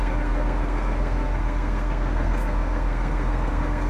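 Tractor engine running steadily, heard from inside the cab as a low, even drone.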